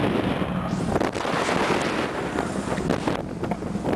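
Cruiser motorcycle engine running while the bike is ridden, with wind rushing and buffeting over the microphone.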